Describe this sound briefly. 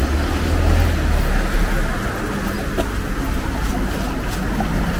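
City street traffic.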